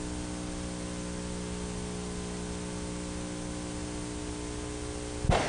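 Steady electrical hum with faint hiss over a blank stretch of videotape. Near the end it is cut off by a sudden low thump as the recorded sound cuts in.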